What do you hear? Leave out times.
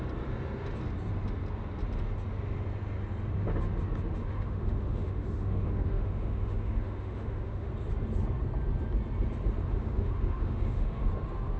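Porsche 718 sports car's engine heard from inside the cabin while driving, over road rumble; the engine note keeps rising and dropping in pitch with throttle and gear changes.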